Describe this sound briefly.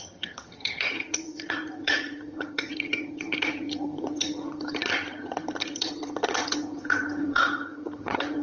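Close-up crunching and chewing of big square pieces of slate: repeated sharp, brittle cracks as pieces are bitten off and ground between the teeth.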